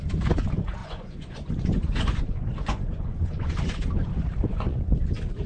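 Wind rumbling on the microphone aboard a small outrigger fishing boat at sea, with irregular short splashes of water against the hull.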